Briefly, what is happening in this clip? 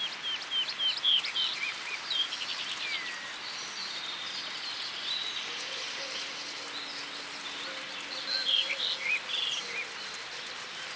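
Wild birds singing.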